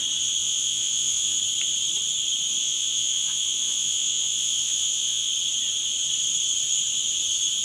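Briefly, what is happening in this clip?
Steady, unbroken chorus of tropical forest insects, a high continuous drone in several pitches at once.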